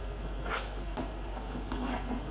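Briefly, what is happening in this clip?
Chalk on a chalkboard as a diagram is drawn: a string of short, sharp taps as strokes start and stop.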